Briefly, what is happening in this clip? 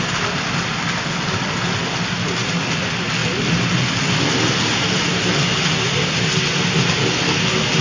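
N-gauge model trains running on the layout, a Fleischmann class 151 electric locomotive hauling a rake of Arnold bogie tank wagons past: a steady motor hum with a fine clatter of wheels on the rails.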